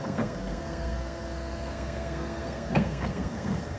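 Linde E16 electric forklift's hydraulic pump motor giving a faint, steady hum as the raised mast is worked. The hum stops about three seconds in, followed by a few light clicks.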